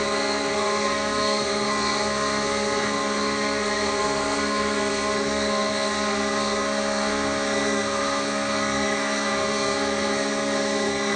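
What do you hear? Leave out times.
Double-wall corrugated board production line running.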